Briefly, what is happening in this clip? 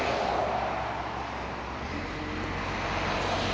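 Diesel engine of an Iveco ACCO garbage truck running in a steady low drone.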